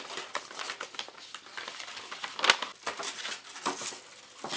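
A mailer envelope torn open and the paper and card inside handled: irregular crinkling, rustling and tearing crackles, with one sharp loud crackle about halfway through.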